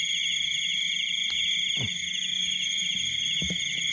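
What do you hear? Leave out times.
Chorus of night insects, crickets among them, trilling steadily in several high-pitched, rapidly pulsing layers, with a few faint ticks.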